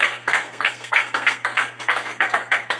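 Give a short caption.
Congregation clapping, many quick irregular claps, giving glory to God.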